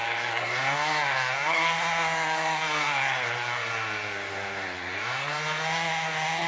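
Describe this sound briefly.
Two-stroke chainsaw cutting through a tree trunk.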